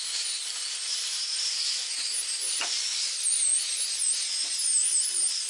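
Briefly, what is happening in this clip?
Handheld belt sander running steadily on the weathered surface of an old oak beam, its high whine wavering as it is pushed along the wood.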